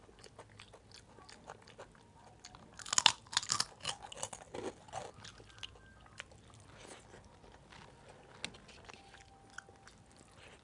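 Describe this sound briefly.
Close-miked eating: fingers squishing rice and dal on a steel plate, and chewing.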